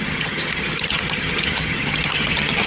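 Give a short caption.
Thin plastic bag rustling and crinkling in scattered light crackles as hands and a small monkey rummage in it.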